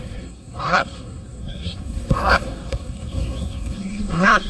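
A Canada goose honking: a few faint, separate honks about a second or two apart.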